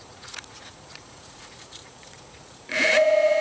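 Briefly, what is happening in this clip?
Golden Motor BLT-650 brushless hub motor spinning with no load on 36 volts.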